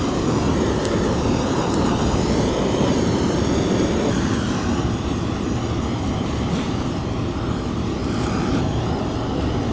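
Handheld butane gas torch burning with a steady rushing hiss as its flame is played over braised pig's trotters.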